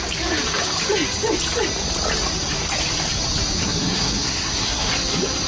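Water splashing and dribbling at the lake surface as a school of bass swirls after a retrieved lure, in small irregular splashes.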